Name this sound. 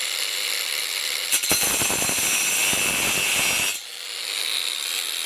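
angle grinder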